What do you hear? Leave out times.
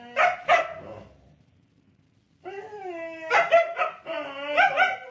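Two huskies barking and howling at each other.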